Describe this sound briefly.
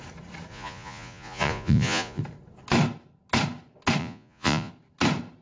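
Repeated hammer knocks on wooden stair treads while black stair nosing strips are fastened down. The sharp knocks often come in quick runs of two to four.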